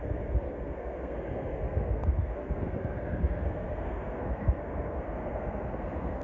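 Airliner engines heard from beside the runway as a steady rumbling noise, with low thumps of wind on the microphone.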